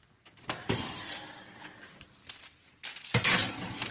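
Aluminium baking sheet being slid into a wall oven: a knock about a second in, then a loud scraping clatter of the metal sheet against the oven's wire rack a little after three seconds in.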